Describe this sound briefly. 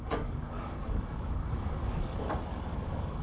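Semi truck's diesel engine idling steadily while it warms up.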